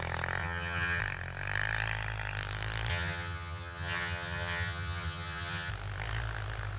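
ATV (quad) engine running and revving, its pitch rising and falling as the throttle changes.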